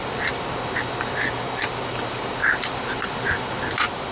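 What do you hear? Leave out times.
Pencil scratching and tapping on paper in short, irregular strokes during sketching.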